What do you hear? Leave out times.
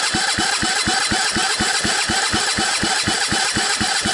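125cc single-cylinder ATV engine cranked over by its electric starter with a compression gauge screwed into the spark-plug hole, so it turns without firing.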